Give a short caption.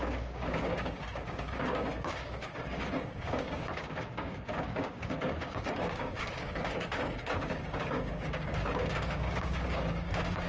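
Kitchen knife slicing peeled bananas into thin rounds on a wooden chopping board: a string of irregular knocks as the blade cuts through and meets the board.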